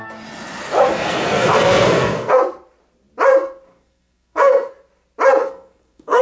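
A dog barking five times, about a second apart, after a couple of seconds of noisy commotion.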